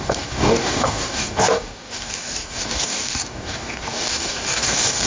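Hands working foliage plants in a wooden wall frame: a few light knocks in the first two seconds, the loudest just before two seconds in, then soft steady rustling of leaves.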